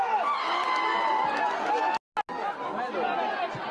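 Many voices shouting and calling over one another at a football match, with crowd chatter underneath. The sound drops out completely for a moment a little past halfway.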